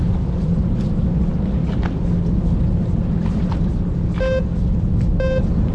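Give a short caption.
Fishing boat's engine running with a steady low rumble.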